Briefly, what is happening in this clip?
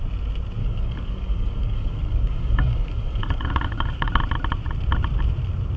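Car cabin noise while driving on a wet road: a steady low rumble of engine and tyres.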